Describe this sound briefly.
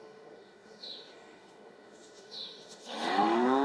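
A cow mooing.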